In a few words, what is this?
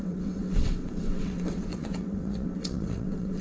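breadcrumbs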